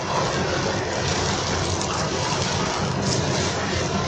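Low steady background noise with faint soft rustling of a hand squeezing and mixing crumbly rice flour dough in a plastic bowl.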